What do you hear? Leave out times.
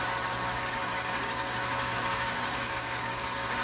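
Hand file stroked against the edge of a steel faceplate spinning in a metal lathe, breaking the sharp edges after turning.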